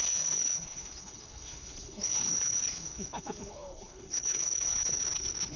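Dog training whistle blown three times, each blast a steady, shrill single tone: two short blasts, then a longer one of about a second and a half.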